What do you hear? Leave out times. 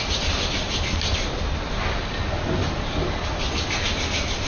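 Hand massage.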